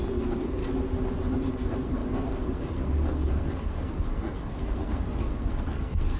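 A Montblanc Meisterstück Classique fountain pen's nib scratching faintly across Rhodia paper while writing a line of handwriting, with a small tap about five and a half seconds in.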